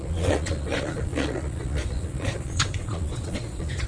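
Close-up eating sounds: irregular chewing, crisp bites and small mouth clicks as people eat grilled fish and raw cucumber, over a low steady hum.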